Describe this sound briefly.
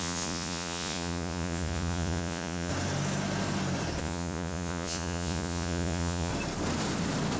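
Inside a city bus: its engine runs with the steady noise of the bus driving, and interior parts rattle along with the engine.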